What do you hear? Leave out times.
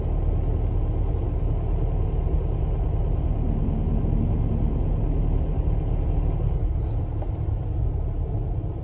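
A bus's engine and road noise heard from inside the cabin.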